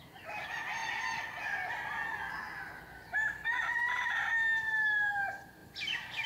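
Roosters crowing: two long drawn-out crows of about two seconds each, the second louder. Near the end come a few quick, higher bird chirps.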